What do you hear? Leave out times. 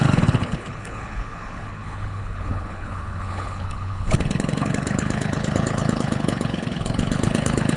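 McCulloch Mac 32cc two-stroke string-trimmer engine, converted for a radio-controlled plane, running an 18x6 propeller through a muffler with its spark-arrestor screen removed. The throttle is opened up and eased back several times.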